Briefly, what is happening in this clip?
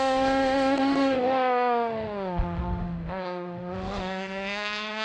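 Citroën Saxo rally car's four-cylinder engine at high revs under hard acceleration.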